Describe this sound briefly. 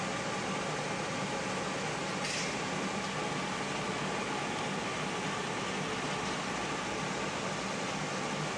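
A steady mechanical hum with faint constant tones, like a fan or air handler running.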